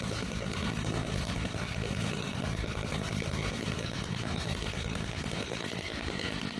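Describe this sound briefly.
A chainsaw engine running steadily.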